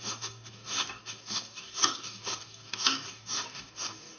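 A raw peeled potato rubbed up and down the coarse side of a stainless-steel hand grater, in regular rasping strokes about two a second.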